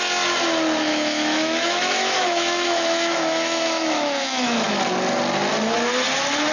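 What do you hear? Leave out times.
Ford Mustang doing a burnout: the engine is held at high revs, its note swinging slowly up and down several times, over the continuous squeal of the spinning rear tyre.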